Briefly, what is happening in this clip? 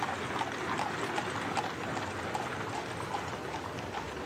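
Footsteps of a large crowd walking on a hard street: a dense, irregular clatter of many boots over a steady background noise.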